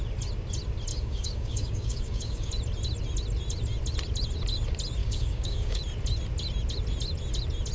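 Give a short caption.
American robin nestlings begging.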